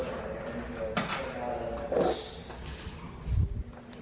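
People talking quietly, with a sharp click about a second in and a dull low thump near the end.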